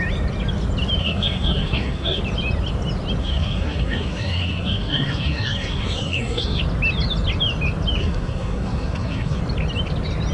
Güímar, Santa Cruz de Tenerife, España - Chamoco
Birds and wind in Barranco de Badajoz (Chamoco) with Sound Devices 702 with rode NT55 binaural.
España, European Union